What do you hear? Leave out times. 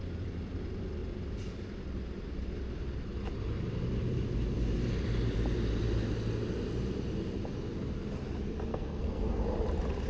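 Steady rumble of riding on the road.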